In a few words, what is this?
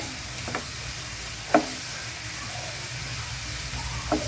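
spatula stirring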